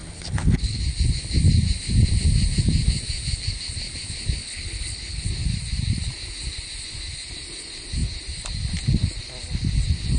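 A steady high chorus of insects that sets in about half a second in, with gusts of wind buffeting the microphone.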